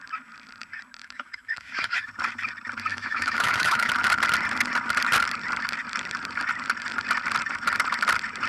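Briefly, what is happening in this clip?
Bicycle riding noise picked up by a front-mounted action camera: tyre and wind rush with scattered clicks and knocks from the bike and the mount.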